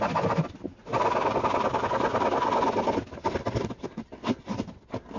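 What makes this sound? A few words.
drill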